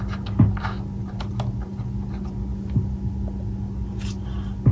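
A few faint, scattered clicks and light knocks of hard plastic holster parts being handled and pressed together, one a little louder just under half a second in and another near the end.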